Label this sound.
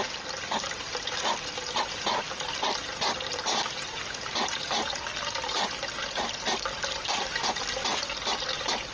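hedgehog eating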